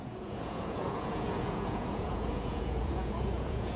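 City road traffic: a steady low engine rumble from heavy vehicles on the road, growing louder about half a second in, with faint voices of passers-by.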